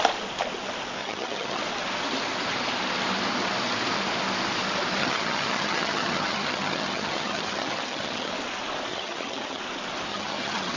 river simene, symondsbury. uk - stream